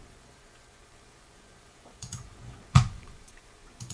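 A few computer mouse clicks in the second half, the loudest about three seconds in.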